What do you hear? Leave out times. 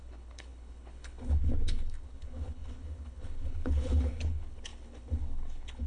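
Close-miked chewing and lip-smacking on barbecued pork trotters, with many sharp wet mouth clicks throughout.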